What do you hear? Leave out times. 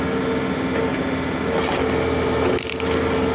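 John Deere compact tractor's diesel engine running steadily while its backhoe works, with a handful of sharp cracks and knocks as wood and roots splinter and the bucket strikes logs.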